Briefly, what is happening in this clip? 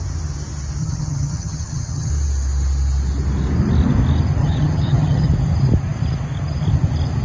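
Crickets and other insects trilling steadily.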